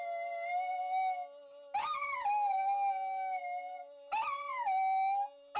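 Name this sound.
dog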